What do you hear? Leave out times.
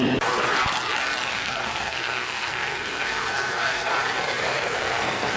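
Combination woodworking machine's planer cutterhead running and cutting wooden boards: a steady machine hum with the rasp of the knives, dipping briefly a few times.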